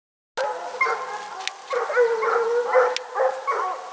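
Dogs howling and whining in drawn-out, wavering calls.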